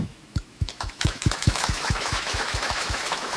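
Audience applauding: single claps stand out about five a second over a growing wash of many hands clapping, then fade.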